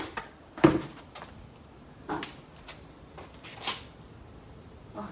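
Gardening work by hand: a handful of irregular short knocks and scrapes as tools, pot or soil are handled, the loudest about half a second in.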